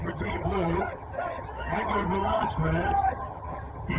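Players' voices shouting to each other during a soccer game: runs of short, wavering calls, too distant to make out as words.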